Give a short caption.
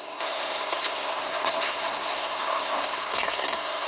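Vintage Karger metal lathe running at about 400 RPM while a 15.5 mm twist drill in its chuck bores into a block of steel, a steady machine noise of the spindle mixed with the drill cutting.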